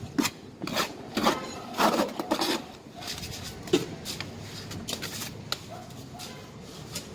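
Hand tool scraping and rubbing over wet sand-and-cement render, shaping a cornice moulding in short, irregular strokes.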